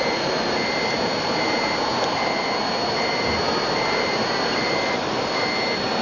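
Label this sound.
reversing beeper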